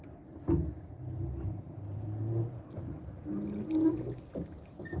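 A sharp knock against the boat, then a low steady hum with light water sounds from the boat moving through shallow, reedy water.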